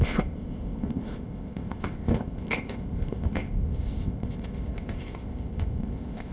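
Paper-based smartphone packaging being handled as the box is opened: the lid sliding off, and paperboard inserts rustling, scraping and tapping, with a sharper tap about two seconds in. A faint low steady hum runs underneath.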